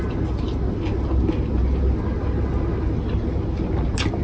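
Soft chewing of a mouthful of rice and dried fish, with a few faint clicks, over a steady low hum. One sharper click comes near the end.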